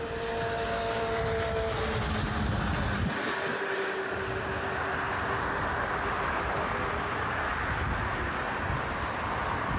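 Jet airliner engines running as an Airbus A320-family jet moves along the runway: a steady jet noise with a faint held tone. Low wind rumble on the microphone runs for the first three seconds and cuts off suddenly.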